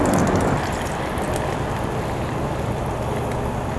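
Beer-battered corn dog deep-frying in hot vegetable oil in a cast-iron Dutch oven: a quiet, steady sizzle with faint scattered crackles.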